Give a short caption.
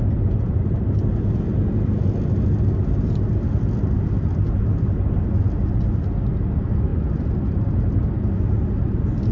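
A car driving at steady road speed, heard from inside the cabin: a constant low rumble of engine and tyre noise.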